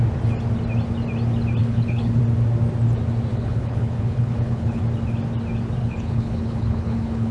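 Steady low hum, with a bird chirping in two quick runs of about five short notes each, one near the start and one past the middle.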